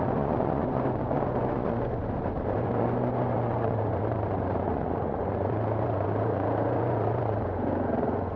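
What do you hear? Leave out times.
Motorcycle engine running while riding a gravel road, its pitch rising and falling again and again with throttle and gear changes, under a steady rush of wind and road noise on the microphone.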